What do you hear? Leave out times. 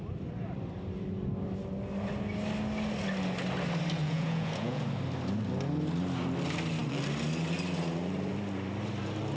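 Folkrace cars' engines racing on a dirt track, their pitch rising and falling over and over as they accelerate, lift off and shift through the corners.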